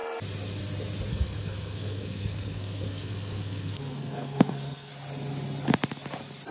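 Bathroom tap running into a sink, a steady hiss of water with splashing as water is scooped onto the face, and two sharp clicks near the end.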